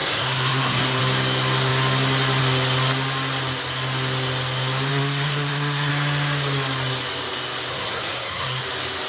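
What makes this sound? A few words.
angle grinder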